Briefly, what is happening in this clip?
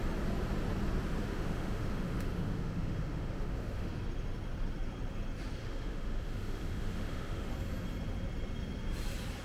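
Street traffic: a steady rumble of passing motor vehicles.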